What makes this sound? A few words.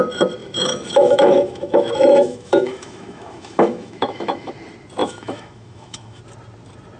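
crankshaft pulley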